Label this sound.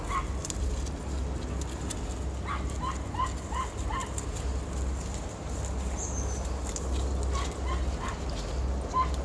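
animal call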